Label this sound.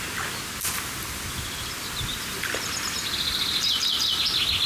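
bird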